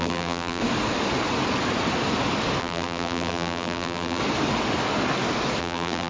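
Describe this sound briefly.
Rushing water spilling over and through a small makeshift rock-and-brush dam in a shallow river.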